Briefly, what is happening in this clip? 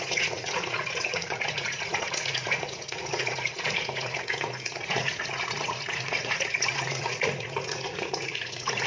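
Water splashing and trickling in a tank crowded with goldfish, a steady run of small splashes over a low, steady hum.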